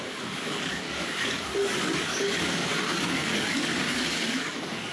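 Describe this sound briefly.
Can-Am slot cars racing on a multi-lane track, their small electric motors whining up and down as they speed up and brake, over a steady buzz of wheels and pickups on the track.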